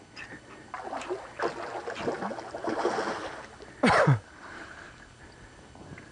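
Water splashing and sloshing at the side of the boat as a hooked redfish is brought in. About four seconds in, a short, loud sound sweeps steeply down in pitch.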